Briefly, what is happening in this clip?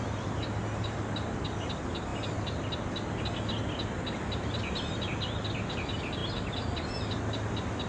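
Outdoor ambience: a steady low rumble and hiss, with small birds chirping.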